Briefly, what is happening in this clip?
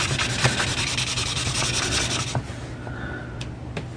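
Felt tip of a Lémouchet alcohol marker rubbed back and forth across paper in quick, scratchy strokes, filling in a large area of colour.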